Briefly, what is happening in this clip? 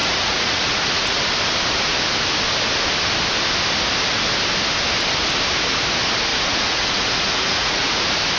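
Steady, loud FM radio static: the receiver's demodulated hiss with no signal on the NOAA 19 APT channel, because the satellite has not yet risen above the horizon.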